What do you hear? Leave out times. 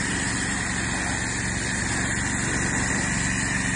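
Pressure washer running, its jet hissing steadily against a car's painted body panels over the steady hum of the machine's motor and pump.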